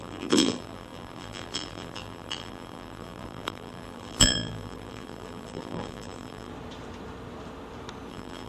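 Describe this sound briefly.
Metal hardware being handled.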